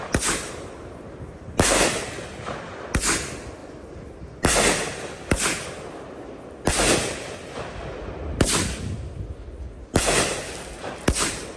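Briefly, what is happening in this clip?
A 54-shot, 500g Happy Family 'Uncle Sam' consumer firework cake firing shot after shot.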